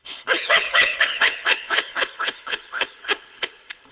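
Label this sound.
laughter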